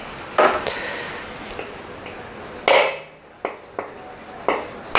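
A cleaver striking a whole coconut to crack it open: a series of sharp knocks, about six blows, two of them much louder than the rest.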